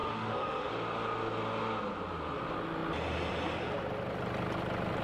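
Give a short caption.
Vehicle engine running steadily at idle.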